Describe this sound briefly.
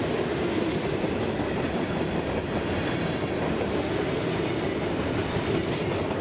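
Freight cars of a mixed freight train (covered hoppers, autoracks and boxcars) rolling steadily past close by, their steel wheels running over the rails in a loud, even rumble.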